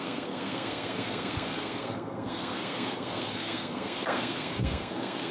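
Blackboard duster rubbing across a chalkboard, erasing chalk in continuous scrubbing strokes. There is a short pause about two seconds in and a low knock about four and a half seconds in.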